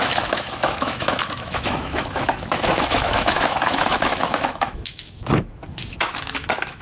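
Fishing lures in hard plastic clamshell packages rattling as they are shaken out of a zippered soft bait bag and clattering onto concrete. A dense jumble for about five seconds, then a few separate clacks as the last packages drop.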